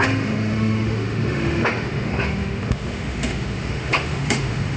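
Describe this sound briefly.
Mini excavator at work: its diesel engine running, its pitch rising and falling with the load.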